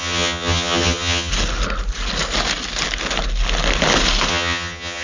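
Uneven rustling and crackling of dry leaves, twigs and undergrowth being trodden and pushed through, louder about four seconds in.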